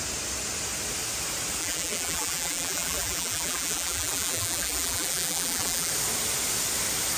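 Steady, even rush of falling water from a large indoor waterfall pouring into a pool, with faint voices under it.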